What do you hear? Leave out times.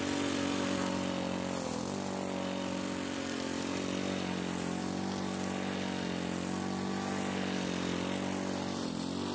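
Petrol walk-behind lawn mower running while cutting tall, overgrown grass, its engine pitch dipping and recovering as it bogs under the load.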